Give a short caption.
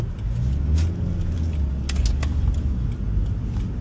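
Road and tyre rumble heard inside a Toyota Prius cabin, growing steadily louder as the car pulls away and gathers speed, with a few scattered light clicks and rattles.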